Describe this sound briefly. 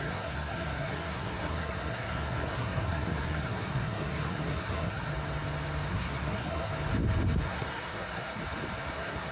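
Duramax diesel engine idling with the hydraulics running while an outrigger leg extends against the ground, giving a steady whine over the engine's low drone.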